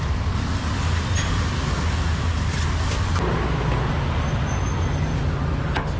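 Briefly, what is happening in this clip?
Steady street-traffic noise, a loud low rumble of passing motorbikes and motor vehicles.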